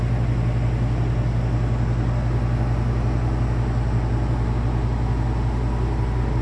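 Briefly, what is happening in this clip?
A steady low mechanical hum from a running machine, unchanging throughout, with a faint even hiss over it.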